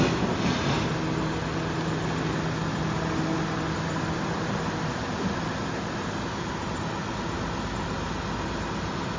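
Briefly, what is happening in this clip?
Crane's diesel engine running hard, a steady heavy rumble with a constant hum and some clatter.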